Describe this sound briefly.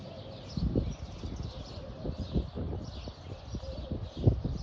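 Small birds chirping and twittering in many quick, high notes, with low muffled thumps on the microphone.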